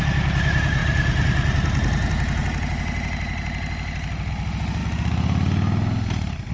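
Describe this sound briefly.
2021 Harley-Davidson Street Bob's Milwaukee-Eight 114 V-twin running through its stock exhaust as the bike rides past and away, sounding subdued.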